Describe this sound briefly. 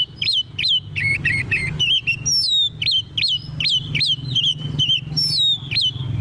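Oriental magpie-robin singing loudly and almost without pause: a rapid stream of sharp, whistled notes and quick rising and falling phrases.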